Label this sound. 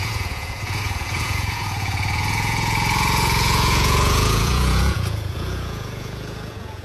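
vehicle horn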